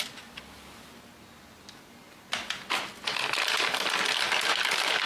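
Crinkling of MRE food pouches handled in the hands. A few light crackles at first, a near-quiet pause, then steady dense crinkling from about halfway in as the nut raisin mix pouch is picked up and handled.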